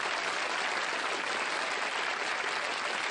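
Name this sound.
audience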